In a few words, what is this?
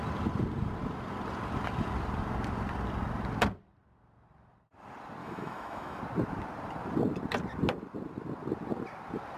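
car bonnet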